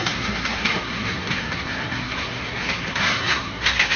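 Passenger carriages of an arriving train rolling slowly past along the platform, a steady rolling noise with a faint low hum. There are short bursts of hiss a little past three seconds in and again near four seconds.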